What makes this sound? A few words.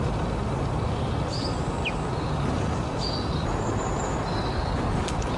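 bird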